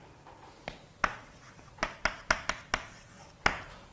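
Chalk writing on a blackboard: a string of short, sharp taps and brief scratches as a few words are written, most of them close together about two to three seconds in.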